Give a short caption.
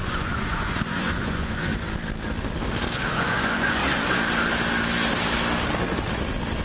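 KZ shifter kart's 125cc two-stroke engine at racing speed, its revs rising and falling again and again through gear changes and corners.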